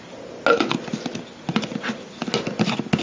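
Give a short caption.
Plastic kitchenware being handled: a plastic shaker bottle.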